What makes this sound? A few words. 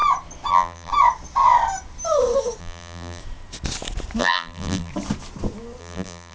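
puppy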